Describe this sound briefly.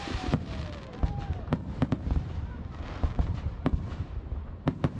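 Fireworks display.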